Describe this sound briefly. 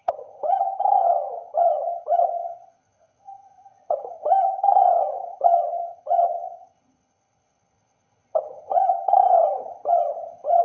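Spotted dove cooing.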